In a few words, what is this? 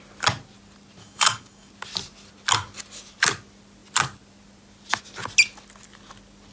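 slime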